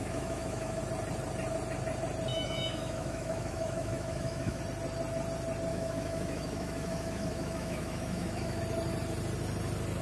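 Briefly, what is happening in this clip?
Maxlift FD30 forklift's Mitsubishi S4S four-cylinder diesel engine running steadily, with a steady tone over it throughout.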